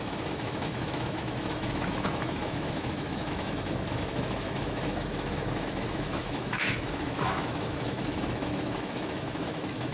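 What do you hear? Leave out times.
Diced onion sizzling steadily in olive oil in a nonstick frying pan as it softens, with a few light knocks of a wooden spatula stirring it.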